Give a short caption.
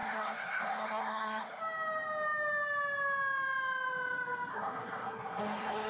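Fire engine siren sounding as the truck passes.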